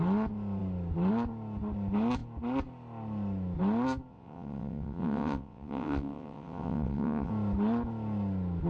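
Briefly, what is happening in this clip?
BMW 1M Coupé's twin-turbo inline-six revved repeatedly while standing still.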